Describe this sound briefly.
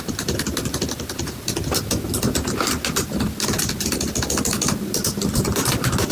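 Typing on a laptop keyboard.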